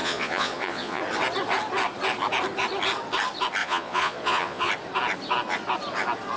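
A flock of flamingos honking: a dense run of short calls, several a second, overlapping one another.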